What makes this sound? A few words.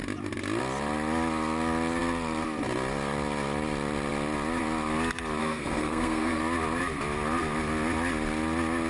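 pit bike engine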